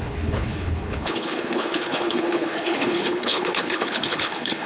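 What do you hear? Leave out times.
A hand scraper scratching and rasping softened paint off the pressed-steel body parts of a toy dump truck in a plastic tub, in quick irregular strokes.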